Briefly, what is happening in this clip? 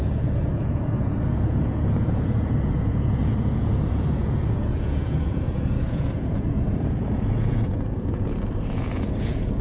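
A 2003 Porsche 911 Carrera's rear-mounted 3.6-litre flat-six running steadily, heard from inside the cabin.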